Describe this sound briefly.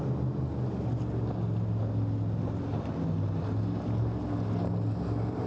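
Motorboat engines running, their pitch drifting slowly up and down, over a haze of wind and surf noise.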